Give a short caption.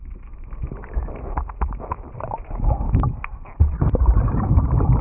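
Scuba diver breathing through a regulator underwater.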